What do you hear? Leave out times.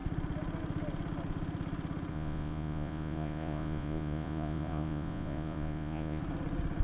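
An engine idling steadily with an even, rapid pulse, under faint background voices of people talking.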